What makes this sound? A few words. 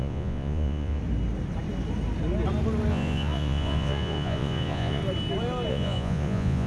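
siren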